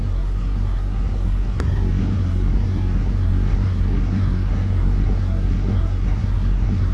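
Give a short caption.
An engine idling steadily: a low, even hum.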